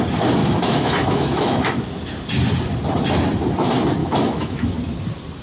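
Cars driving off a ferry's loading ramp, their tyres setting off repeated clanks and thumps on the steel ramp over a steady rumble of engines and tyres.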